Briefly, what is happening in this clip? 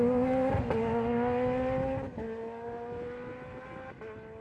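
Rally cars driven flat out on a tarmac special stage, one after another, engines revving hard, the pitch climbing and dropping sharply with each gear change. One of the passing cars is a Peugeot 207 rally car.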